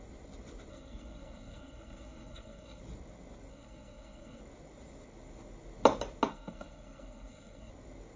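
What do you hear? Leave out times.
Scattered light clinks and knocks of small hard objects being handled on a craft table.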